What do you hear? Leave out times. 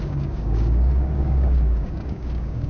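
Porsche 993 GT2's air-cooled twin-turbo flat-six pulling away at low revs, heard from inside the cabin as a deep, steady rumble.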